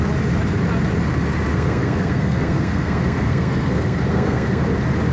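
Car ferry's diesel engines running with a steady, loud low rumble.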